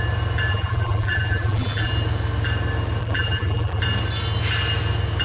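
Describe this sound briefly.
BNSF freight train rolling past.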